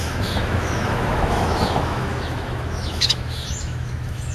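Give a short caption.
Birds chirping at a ground feeding spot, with juvenile European starlings among them.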